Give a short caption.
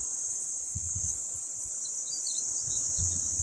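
A summer cicada chorus, a steady high-pitched drone.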